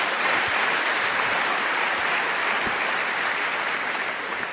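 Audience applauding a stand-up comedian's punchline, a dense steady clapping that begins to fade away near the end.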